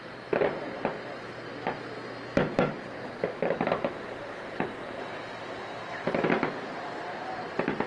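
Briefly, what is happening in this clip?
Aerial firework shells bursting in the distance: a string of sharp bangs at irregular intervals, some single and some in quick crackling clusters.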